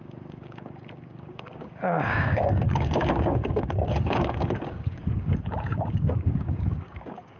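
Rustling and clattering handling noise from a mesh net bag being worked at the boat's side, with water sloshing. It is loud for about five seconds, starting about one and a half seconds in.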